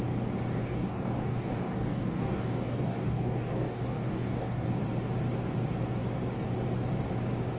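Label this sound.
hum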